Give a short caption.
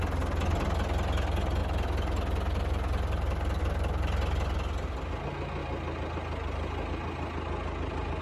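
An old farm vehicle's engine running with a steady, loud low rumble and rattle, heard from in or beside the cab.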